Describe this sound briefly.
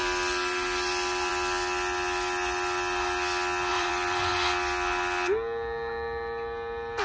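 Small electric airbrush compressor running with a steady hum.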